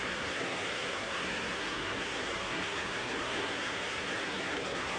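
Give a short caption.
Harley-Davidson V-twin motorcycle engine running hard through its exhaust pipes, very loud and steady, so close that the recording is overloaded.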